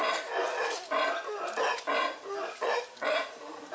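Howler monkey calls: a run of short, repeated calls about half a second apart.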